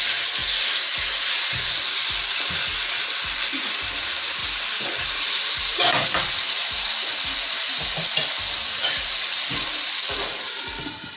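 Okra, onion and tomato curry sizzling steadily in a wok while a silicone spatula stirs it, scraping the pan now and then, once more loudly about halfway through. Near the end the stirring has stopped and the sizzle grows softer.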